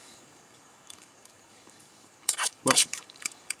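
A metal fork and camp bowl clinking and scraping: a quick cluster of short sharp clinks about halfway through, the loudest two a moment apart, after a low steady background.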